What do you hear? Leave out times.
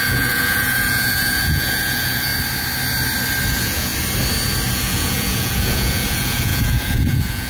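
Baldwin 2-6-6-2 articulated steam locomotive 1309 standing with steam up: a steady hiss with a high, even whine.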